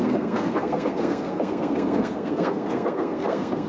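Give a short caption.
Narrow-gauge passenger train rolling along, heard from a carriage window: a steady rumble of wheels on rail with clickety-clack over the rail joints.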